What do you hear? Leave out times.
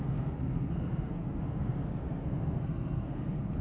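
Steady low engine rumble from ships under way in the harbour, with faint steady tones running through it.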